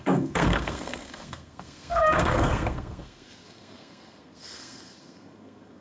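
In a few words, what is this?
door and scuffle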